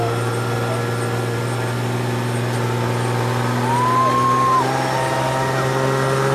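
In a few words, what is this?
4x4 engine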